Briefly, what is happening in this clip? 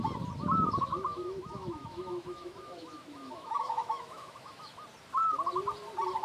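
Zebra doves (perkutut) singing: repeated phrases of quick, staccato cooing notes, about half a dozen phrases, some overlapping, with lower drawn-out coos between them.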